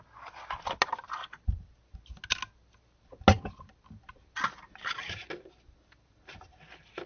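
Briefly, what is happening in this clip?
A long-arm Crop-A-Dile hole punch clicking and snapping as it punches through layered kraft file-folder card, with a few sharp clicks among stretches of card and paper rustling as the pieces are handled.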